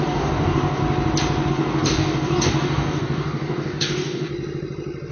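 Diesel engine of a railway overhead-line inspection tower car running steadily as the car moves slowly past, easing off in loudness near the end. Four sharp clicks sound over it.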